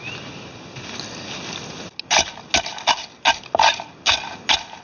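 Wooden fire-bow spindle pounding charcoal in a metal cup to crush it: a run of sharp strikes, about three a second, starting about two seconds in.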